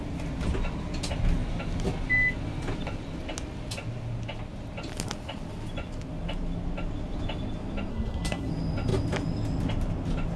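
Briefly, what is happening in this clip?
Zhongtong LCK6113SHEVG city bus heard from inside its cabin while driving: a steady low rumble of drivetrain and road, with frequent small clicks and rattles.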